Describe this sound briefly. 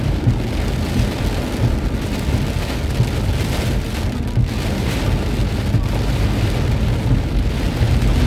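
Heavy rain drumming on a car's roof and windshield, heard from inside the cabin, over a steady low rumble.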